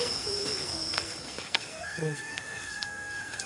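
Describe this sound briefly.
Animal calls: several short cries that glide downward in pitch, over a steady high-pitched drone.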